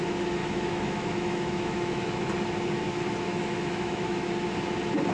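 A steady machine hum with a droning tone, like a motor running, broken by a sharp click near the end.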